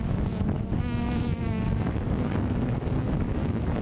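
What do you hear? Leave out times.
DJI Phantom 2 quadcopter's motors and propellers buzzing, heard from its own onboard camera, the pitch wavering up and down as the motors keep adjusting their speed in flight. Wind rushes over the microphone underneath.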